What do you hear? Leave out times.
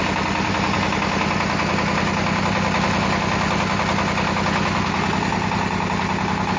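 A 24 hp diesel engine on a baling press being started by its electric battery starter.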